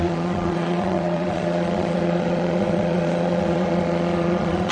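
A motor running with a steady, even hum, a short click at the start and another near the end.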